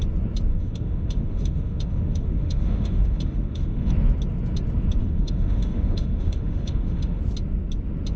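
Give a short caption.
Strong gusting wind buffeting a parked car, heard from inside as a steady low rumble.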